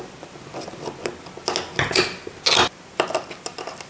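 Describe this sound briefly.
Light clicks, taps and short scrapes of small metal parts handled by hand, as metal cylinder sleeves are fitted into the bores of a miniature V8 engine block.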